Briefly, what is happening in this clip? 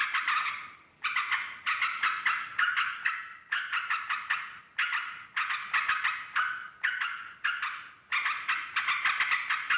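Yellow-vented bulbul (trucuk) chattering loudly and without let-up.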